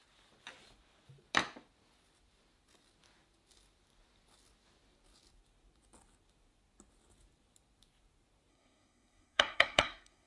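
Wooden Faber-Castell 9000 pencil being sharpened in a small handheld metal sharpener: faint scraping as the blade shaves the wood, with one louder scrape about a second in. Near the end comes a quick run of three or four sharp knocks, then one more.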